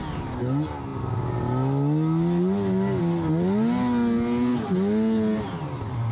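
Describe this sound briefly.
2006 Arctic Cat M7's two-stroke twin snowmobile engine, fitted with a Speedworks can, revving up and down several times under throttle while riding.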